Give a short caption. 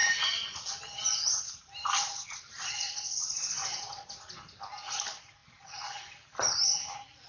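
A baby macaque's high-pitched squeals and chirps.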